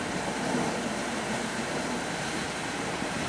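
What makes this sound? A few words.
reversing alarm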